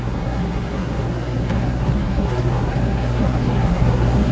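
A steady low mechanical hum that slowly grows louder, with a few faint small clicks.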